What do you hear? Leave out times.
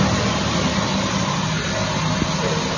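Water running steadily from a handheld shower head into a plastic basin, the head held at and under the water surface so the flow sounds muffled, with a low steady hum.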